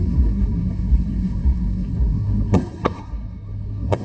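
A car engine idling with a steady low hum. About three seconds in, a ground firework gives two sharp pops a third of a second apart, then a third pop about a second later.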